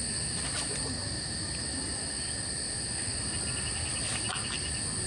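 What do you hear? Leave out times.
Night insects, crickets among them, chirring steadily in even high tones.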